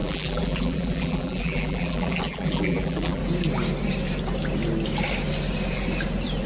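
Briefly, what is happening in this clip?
Lakeside outdoor ambience: a steady low hum under faint background noise, with a few short high chirps and scattered small clicks.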